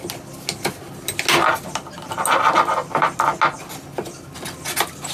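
Rubber strap wrench being wrapped and tightened around a spin-on fuel water separator filter canister: scattered clicks and knocks of the wrench handle and strap, with some rubbing in the middle and the sharpest knock about one and a half seconds in.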